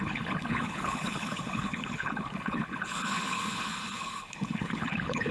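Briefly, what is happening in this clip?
Scuba diver breathing through a regulator underwater.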